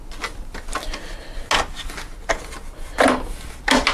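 Hard plastic rubbing and clicking as the adjustable plastic mounting feet of a PIV (positive input ventilation) unit are pushed onto its housing: several short scrapes and snaps, the loudest near the end.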